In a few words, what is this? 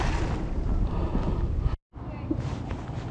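wind noise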